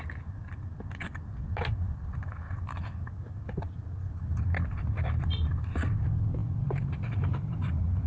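Paper 3D jigsaw model pieces being handled and slotted together: scattered light clicks, scraping and rubbing, with a sharp tap about one and a half seconds in and another near the end.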